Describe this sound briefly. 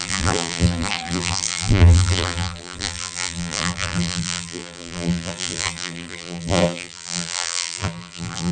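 Hands swishing and rubbing rice in water in a metal basin to wash it, with irregular splashing and trickling.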